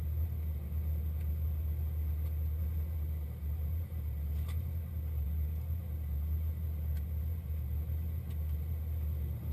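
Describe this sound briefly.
Opel Mokka Dakar rally car's engine idling while the car stands still, heard from inside the cabin as a steady deep rumble.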